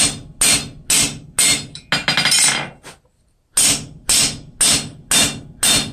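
Hand hammer striking a cold steel cross blank on an anvil at about two ringing blows a second, beating bevels into its edges. A little after two seconds there is a quick flurry of lighter ringing hits, then a pause of under a second, and the steady blows resume.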